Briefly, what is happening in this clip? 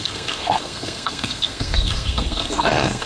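Scattered light taps and clicks of glass jars and peppers being handled, with a few faint bird chirps.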